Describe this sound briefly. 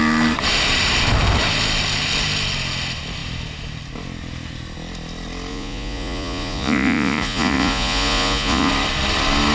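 KTM 250 SX-F motocross bike's single-cylinder four-stroke engine under way, rising in pitch again and again as it accelerates, with quieter stretches off the throttle. Wind rushes over the helmet-mounted camera throughout.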